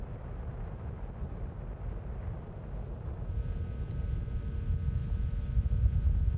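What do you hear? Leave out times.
Wind rushing past the onboard camera of a Skywalker 1900 model plane in flight, a steady low rumble.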